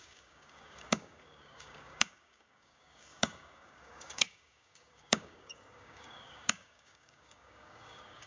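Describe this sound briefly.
An axe chopping into the trunk of a standing tree, deepening a felling notch.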